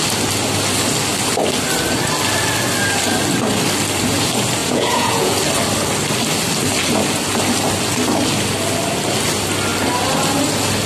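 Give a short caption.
Goat mutton pieces sizzling in hot oil in a frying pan, a steady hiss, while a wooden spatula stirs red chilli powder through them, knocking and scraping against the pan now and then.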